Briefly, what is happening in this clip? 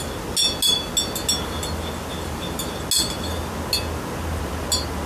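About a dozen light clinks and taps of a stemmed drinking glass being handled and lifted, several leaving a brief high ring.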